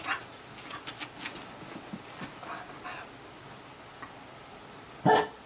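A brown house dog barks once, short and loud, about four and a half seconds in, after a scatter of faint short sounds.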